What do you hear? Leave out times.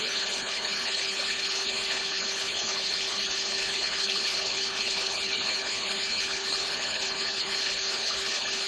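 Bench polishing machine running steadily: a constant motor hum and whine as contrabassoon keys are buffed against its spinning brush loaded with polishing paste.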